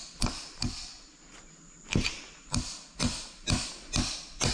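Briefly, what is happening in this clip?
A claw hammer drives a steel nail into a tree trunk to make footholds for climbing.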